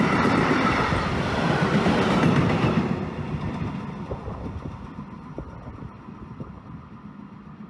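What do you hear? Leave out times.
Electric locomotive and a long freight train of covered wagons passing through a station.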